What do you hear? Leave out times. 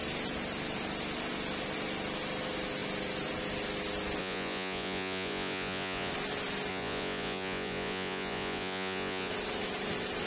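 Robowash 180 Eco Smart touchless car wash spraying high-pressure water onto a car: a steady hiss of spray over the even hum of its pump.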